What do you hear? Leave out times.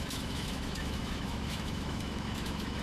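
Famur FR 250 roadheader running, its rotating cutting head grinding into rock: a steady low mechanical rumble with irregular sharp clicks and cracks of breaking rock.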